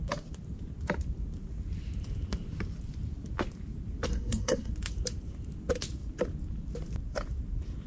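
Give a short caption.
Irregular sharp clicks and knocks, a dozen or so scattered through, over a steady low rumble.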